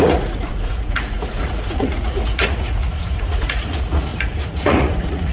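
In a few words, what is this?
puppies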